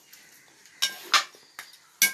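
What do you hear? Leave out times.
Metal ladle scraping and clinking against a large aluminium cooking pot and a steel plate.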